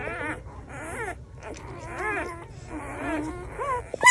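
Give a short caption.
Day-old newborn puppies squeaking and whimpering in a steady run of short, high-pitched calls.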